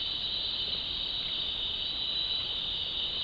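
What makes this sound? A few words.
insects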